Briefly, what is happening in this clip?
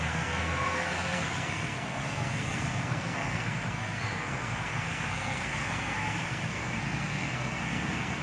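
Steady background road traffic noise, a continuous low hum and rush with no distinct events.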